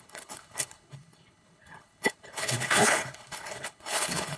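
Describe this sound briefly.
Plastic-wrapped stacks of small clear plastic storage boxes being handled.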